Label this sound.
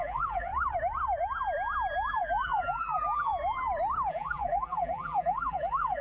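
siren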